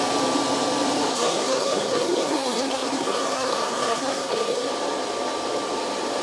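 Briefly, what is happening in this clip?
DIY fluid bed coffee roaster's blower running steadily, forcing hot air through the churning beans, with a thin steady whine over the rushing air.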